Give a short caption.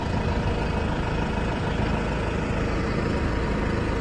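Steady low engine hum of road vehicles idling.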